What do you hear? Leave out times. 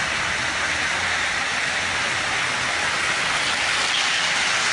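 Lionel Union Pacific 2023 model train running on its three-rail track, a steady rolling rumble and hiss of wheels and motor.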